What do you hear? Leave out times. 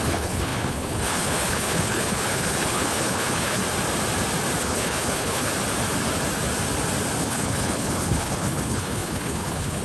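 Water rushing over rocks in a waterfall cascade and rocky stream: a steady, loud, even rush of water, changing slightly in tone a few times.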